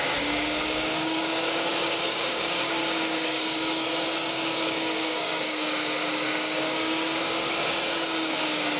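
Table saw running at full speed while ripping a board lengthwise. Its motor note comes up to speed at the very start, holds steady, and sags near the end.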